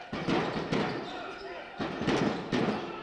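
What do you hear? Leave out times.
A basketball bouncing on a hardwood sports-hall floor, making repeated sharp bounces with echo from the large hall.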